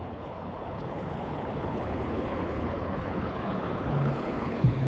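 A car passing on a city street, its tyre and engine noise swelling through the middle and easing off near the end. A short sharp knock comes about four and a half seconds in.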